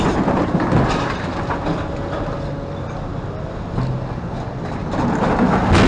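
Hidromek 390 excavator's six-cylinder Isuzu diesel running under hydraulic load, with rattling knocks from soil and rock being handled. It gets louder about five and a half seconds in.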